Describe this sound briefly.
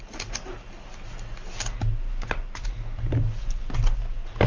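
Trading cards and plastic card holders being handled close to the microphone: scattered light clicks and short rustles at an irregular pace, over a steady low hum.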